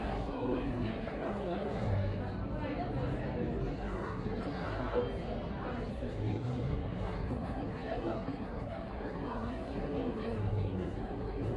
Old Town, Klausenburg, Rumänien - Cluj - Napoca - Restaurant Camino
Inside the crowded restaurant Camino on a saturday evening. The sound and atmosphere of the central cavern of the building.
soundmap Cluj- topographic field recordings and social ambiences
Cluj-Napoca, Romania